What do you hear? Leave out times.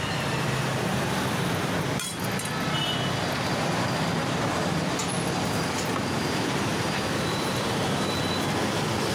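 Steady roadside traffic noise, with people talking in the background and an occasional short horn toot.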